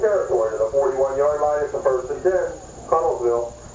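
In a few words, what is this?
voice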